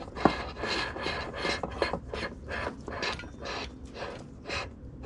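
A rubber-jacketed power cord being handled and rubbed against a metal cable-exit fitting and plywood: repeated scraping strokes, about two to three a second, with a sharp click about half a second in.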